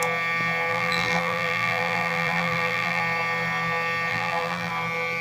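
Stepper motor of a homemade mini CNC driving its Y-axis lead screw, a steady electric whine and buzz made of many fixed pitches. There is a sharp click right at the start.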